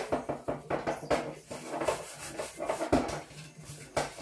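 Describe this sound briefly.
Dishes and cutlery clattering at a kitchen counter, a quick run of clinks and knocks.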